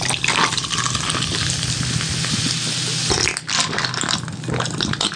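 Coca-Cola Zero poured from a can over ice into a stainless steel mug, a steady fizzing pour for about three seconds. After that come a few sharp clinks and sips as the mug is drunk from.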